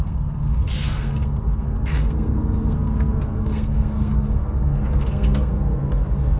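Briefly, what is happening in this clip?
Small clicks and rustles of wiring and wire connectors being handled and joined.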